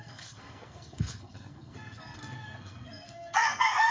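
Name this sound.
rooster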